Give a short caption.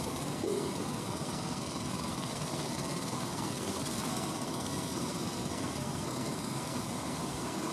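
Steady drone of an outrigger fishing boat's engine driving it through rough, breaking surf, blended with the rush of the waves.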